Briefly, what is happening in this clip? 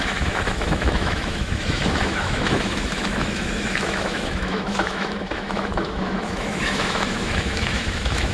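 Wind rushing over the microphone during a ride, a steady buffeting with a low rumble underneath and a faint steady hum.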